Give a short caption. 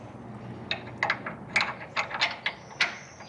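Light metal clicks and clinks as the sway bar bushing bracket bolt is threaded in by hand.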